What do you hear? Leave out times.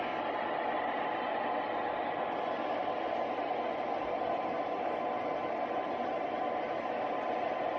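Steady mechanical running noise with a faint hum from O gauge model trains on the layout, even and unbroken throughout.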